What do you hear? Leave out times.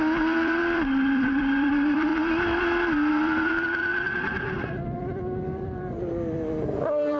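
Yamaha R6 inline-four motorcycle engine running at high revs in a homemade open-wheel racing car, its pitch rising and dipping under hard driving.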